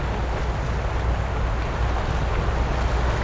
頭城鎮龜山里, Yilan County - Sitting on the rocks
Sitting on the rocks, Rocks and waves, Sound of the waves, Very hot weather
Zoom H6+ Rode NT4
Yilan County, Taiwan